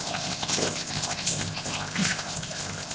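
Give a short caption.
Chicken in thick masala gravy bubbling and sizzling in an open pan, cooking uncovered to dry the gravy down, with a few faint taps of a wooden spatula against the pan.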